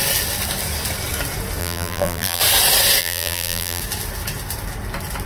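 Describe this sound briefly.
Hot oil tempering of mustard seeds, dried chillies and curry leaves sizzling in beetroot pachadi in a clay pot.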